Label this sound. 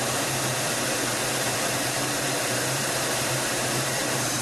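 jet aircraft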